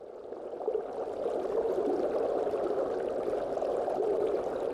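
Water trickling and splashing in a steady wash, fading up from silence over the first second or so.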